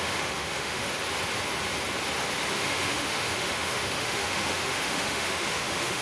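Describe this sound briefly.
Steady rushing flight-deck noise of a Boeing 777-300ER taxiing, from its engines at taxi power and the cockpit air-conditioning airflow.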